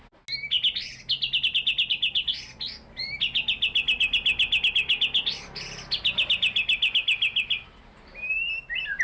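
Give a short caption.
White-rumped shama (murai batu) singing: long runs of fast, even trills with brief breaks.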